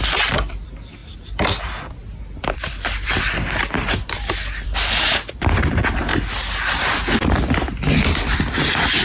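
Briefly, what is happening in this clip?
White cardboard packaging and its paper-wrapped contents being handled by hand: irregular rustles with a few sharp taps.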